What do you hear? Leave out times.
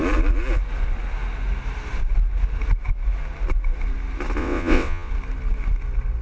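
1996 Honda CR500's single-cylinder two-stroke engine ridden hard on a motocross track, revving up and backing off over and over as the throttle is opened and shut through the corners. A steady low rumble of wind runs under it on the helmet-mounted camera.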